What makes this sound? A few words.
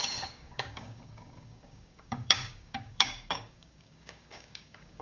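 axle puller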